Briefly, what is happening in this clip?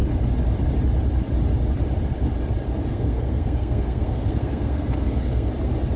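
Steady low rumble of a car's engine and tyres on the road, heard from inside the moving vehicle.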